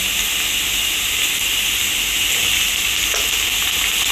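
Chopped onions frying in hot oil in a kadhai: a steady sizzle, with one light click about three seconds in.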